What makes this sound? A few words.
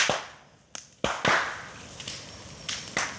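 burning bamboo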